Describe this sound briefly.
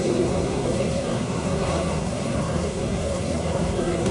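BMW Z4 roadster's power soft top closing, its drive motor running with a steady hum as the top unfolds over the cabin. A few light clicks come from the mechanism along the way.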